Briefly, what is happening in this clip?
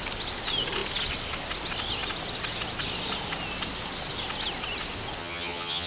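A chorus of weaver birds chirping and chattering, many short high calls overlapping without a break.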